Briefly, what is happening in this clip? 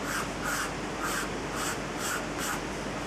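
Pencil sketching on paper.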